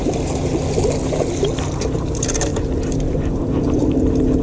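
Steady hum of a bass boat's electric trolling motor under wind rumbling on the microphone, with a few faint clicks about two seconds in.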